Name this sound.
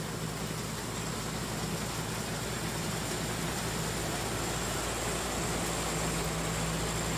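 combine harvester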